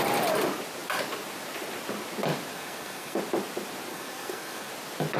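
Electric sewing machine running and stopping under a second in, then a handful of scattered sharp clicks and knocks from the machine and fabric being handled at the needle.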